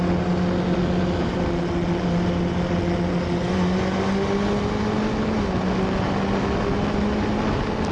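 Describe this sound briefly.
Formula F1600 open-wheel race car's engine heard from onboard, running hard at steady high revs over loud wind rush on the microphone.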